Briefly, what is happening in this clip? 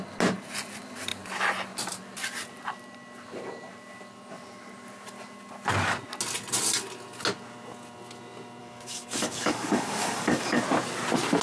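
Small cobbler's hammer tapping the edge of an insole down onto a plastic shoe last.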